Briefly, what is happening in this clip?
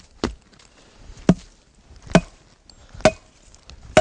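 Sharp, separate knocks and cracks of wood as branches and brush are handled and broken.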